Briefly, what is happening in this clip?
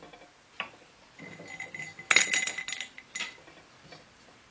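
Steel tire irons and the mounting bar of a manual tire changer clinking and clanking against the motorcycle wheel rim and the changer's frame in scattered knocks.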